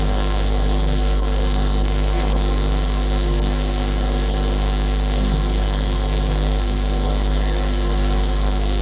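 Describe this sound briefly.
Steady electrical mains hum, low and unbroken, with fainter steady tones above it.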